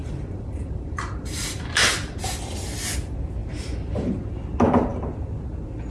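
A spray bottle let off in three short hissing sprays about two seconds in, the loudest beginning with a sharp click. A brief soft vocal sound comes a little before five seconds in.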